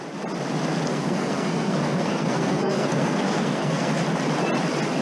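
Steady wash of small waves against the boulders of a rock wall, mixed with wind noise on the microphone. A few faint ticks sound over it.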